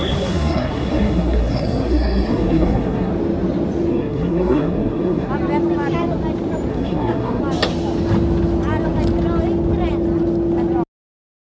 Ermou, Athina, Greece - Monastiraki Sounds
Sounds located at the heart of Athens, during a Friday night, when the night life is just beginning.